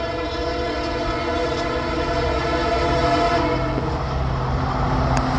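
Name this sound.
train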